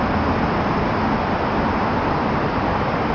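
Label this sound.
car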